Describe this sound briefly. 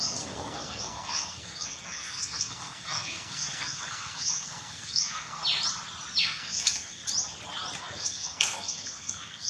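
Outdoor birdsong.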